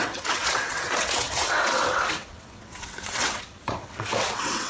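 Packaging crinkling and tearing as it is pulled open by hand. It comes in two spells, with a lull of about a second in the middle.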